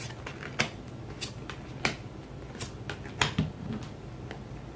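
Tarot cards handled and dealt from a deck onto a table: faint, scattered light clicks and slaps of card on card, about a dozen spread over a few seconds.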